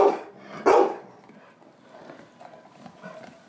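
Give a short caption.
Dog barking repeatedly in play, in quick runs of short barks.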